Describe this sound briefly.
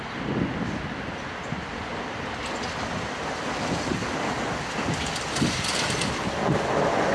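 Outdoor wind buffeting the microphone: a steady rushing noise with irregular low rumbles.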